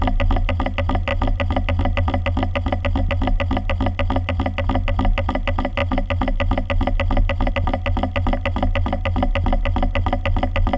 Al Quoz - Dubai - United Arab Emirates - Clicking Gas Meter
Clicking gas meter on the pavement recorded with a Cold Gold contact microphone.
"Tracing The Chora" was a sound walk around the industrial zone of mid-Dubai.
Tracing The Chora
16 January 2016